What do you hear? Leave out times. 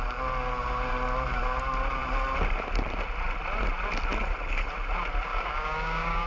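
Onboard sound of a 125cc two-stroke racing kart engine at full throttle in a pack of karts.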